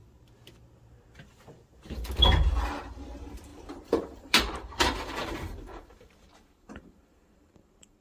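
An interior door being pushed open: a rushing, scraping stretch with a brief squeak, then a few sharp knocks and clicks against the door about halfway through.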